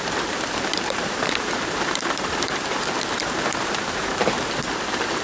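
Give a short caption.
Rain falling steadily as an even hiss, with many irregular sharp taps of raindrops striking a nearby hard surface.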